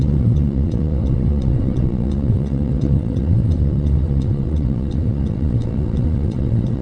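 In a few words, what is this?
car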